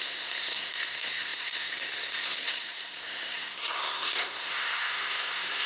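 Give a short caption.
Clear plastic packaging bags crinkling and rustling in the hands while a TV power cord and parts are unwrapped, with sharp crackles now and then.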